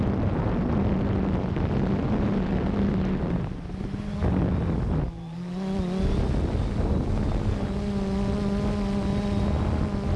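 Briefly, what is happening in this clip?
3DR Solo quadcopter's electric motors and propellers running in flight, a steady buzzing hum whose pitch wavers as the motors change speed, with wind buffeting the microphone. Heard close up from the camera carried on the drone.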